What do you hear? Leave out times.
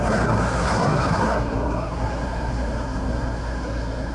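Radio-controlled off-road truck driving away across loose dirt.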